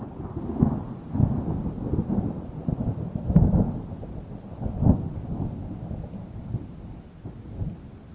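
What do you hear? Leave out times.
Thunder in a rainstorm.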